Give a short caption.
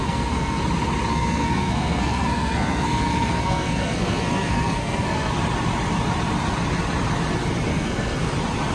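Fire apparatus engines running, a continuous steady low drone.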